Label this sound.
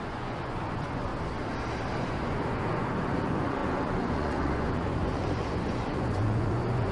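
background noise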